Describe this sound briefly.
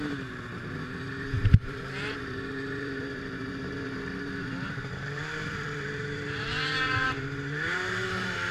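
Snowmobile engine running under load, its pitch rising and falling again and again as the throttle is worked.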